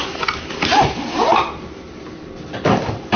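Cardboard packaging being handled and a hard-shell carrying case slid out of it: a series of short scraping and rustling sounds, the loudest two close together near the end.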